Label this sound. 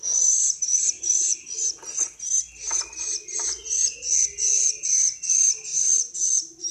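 swiftlet chick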